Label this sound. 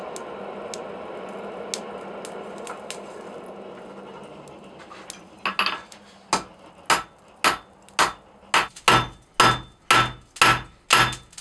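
hammer on anvil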